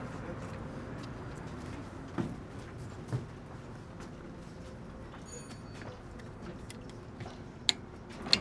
Tallinn, Tartu maantee
old school mechanic ticket stamp in tram, from soviet times, will probably disappear soon and be replaced by electric systems
Tallinn, Estonia, 22 April, 11:20